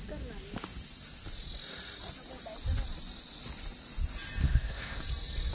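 A steady, high-pitched chorus of insects droning without a break, with a few low thumps underneath.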